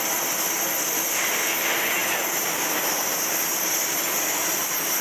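CNC oxy-fuel cutting torch burning through 10 mm St3 steel plate: a steady, loud hissing roar from the cutting-oxygen jet, unchanging throughout.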